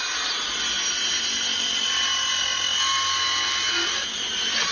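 Silverline 18-volt cordless circular saw with a 150 mm blade cutting through a length of 3x2 softwood at its full 48 mm depth, the motor's high whine holding steady under load without lagging. The sound stops sharply near the end as the cut finishes.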